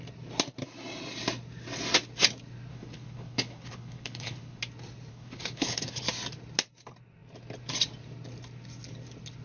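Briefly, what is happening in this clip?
Styrofoam packing and a cardboard box being handled and turned over: scattered light knocks, clicks and scrapes, over a steady low hum.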